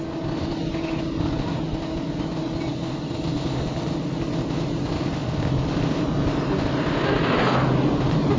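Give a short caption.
Vehicle driving along a road.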